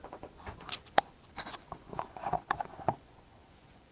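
Handling noise from a camera being picked up and repositioned: a run of irregular clicks, taps and rustles, loudest a sharp click a little over a second in, stopping about three seconds in.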